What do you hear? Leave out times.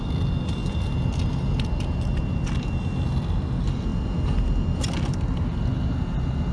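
Electric RC rock crawler working slowly over rock: a faint steady motor whine, with a few sharp clicks and knocks.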